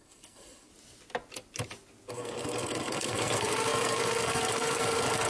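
Baby Lock Accomplish straight-stitch sewing machine sewing a seam. A few light clicks come first. About two seconds in the machine starts, speeds up over a second, then runs steadily at a fast stitching rate.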